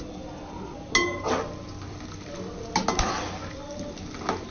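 Tempering spices (chana and urad dal, mustard seeds, curry leaves) hitting hot oil in a steel pan and frying with a steady sizzle. A steel plate clinks against the pan about a second in with a brief ring, and there are more clinks near three seconds and at the end.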